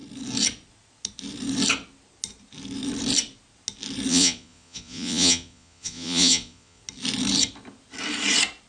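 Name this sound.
file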